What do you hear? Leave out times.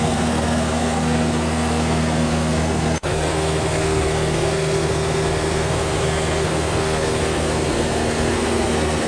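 Maule MX-7's piston engine and propeller droning steadily in cruise, heard from inside the cabin.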